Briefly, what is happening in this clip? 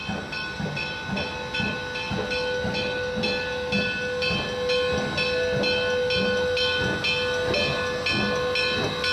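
Steam locomotive No. 1702 hissing steam.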